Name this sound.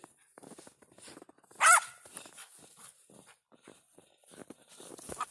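dog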